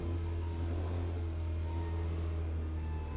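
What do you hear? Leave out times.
Classic 1960s Ford Mustang's engine, heard from inside the cabin, revving up and down again and again as the car is driven hard.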